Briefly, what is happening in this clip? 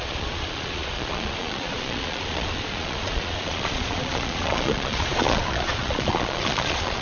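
Steady rush of water pouring over a concrete weir into a shallow creek, with some wind on the microphone.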